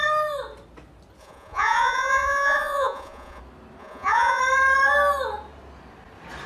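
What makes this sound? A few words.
cat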